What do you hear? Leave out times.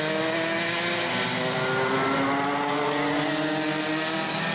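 Several Sodi rental karts with two-stroke Rotax Max engines racing in a pack. Their overlapping engine notes keep rising and falling in pitch as the drivers accelerate and lift.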